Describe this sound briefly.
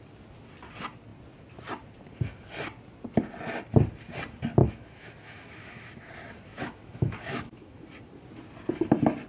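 A knife and fork cutting butter into flour in a wooden dough bowl. The metal knocks sharply against the wood about a dozen times at uneven intervals, scraping through the flour in between.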